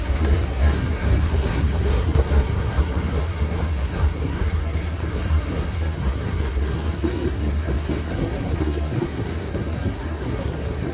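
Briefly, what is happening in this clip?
CN freight train rolling past at track side.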